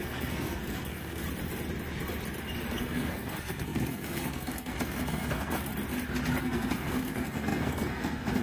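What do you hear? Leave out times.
Container freight train rolling slowly past on an industrial siding: wagon wheels rumbling over the rails.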